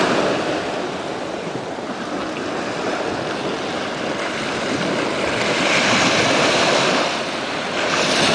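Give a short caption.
Wind and surf on a beach.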